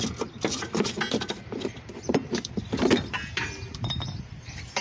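Metal clinks and knocks of a car's rear coil spring and its spring perch being shifted and pulled out of the rear suspension, a run of sharp clicks throughout.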